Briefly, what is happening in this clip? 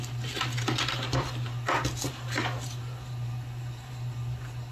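Scattered light clicks and rustles of hands working satin ribbon around a cardboard tube and handling craft pieces, over a steady low hum.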